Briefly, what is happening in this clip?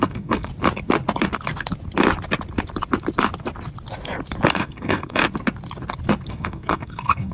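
Close-up chewing of clay chunks in a thick clay paste, with frequent sharp, irregular crunches.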